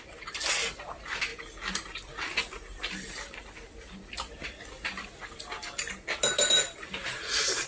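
Metal chopsticks and spoons clinking against bowls during a meal, with a cluster of sharp clinks, the loudest sounds, about six seconds in. Near the end, a slurp of glass noodles.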